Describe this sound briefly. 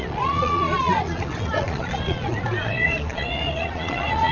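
Several high-pitched young voices shouting and calling across a softball field, overlapping and unclear, over a steady low hum.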